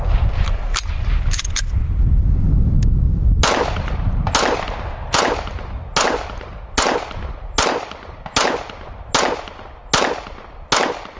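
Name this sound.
pistol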